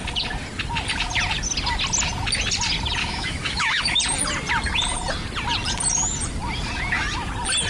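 Savanna bird chorus: many birds chirping and twittering throughout, with a lower call repeated steadily, a little over half a second apart, underneath.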